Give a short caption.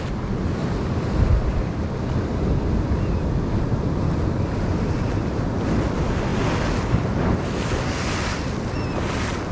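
Surf breaking and washing on a beach, a steady rushing noise with wind buffeting the microphone.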